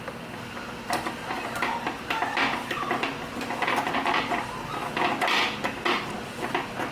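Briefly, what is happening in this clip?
Thin slotted wooden pieces of a flat-pack pendant lamp clacking, knocking and scraping against one another as they are handled and pushed together, in many irregular clicks with short rattling runs.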